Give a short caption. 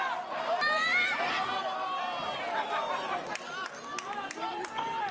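Ringside crowd at a lucha libre show: many spectators shouting and calling out over each other without a break.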